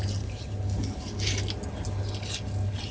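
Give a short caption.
Soft wet squishing and faint scattered ticks of hands pulling a half-frozen mackerel apart along the backbone into fillets, over a low steady hum.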